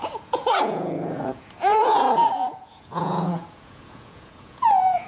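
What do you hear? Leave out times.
A small dog growling and barking in play, while a baby laughs and squeals at it.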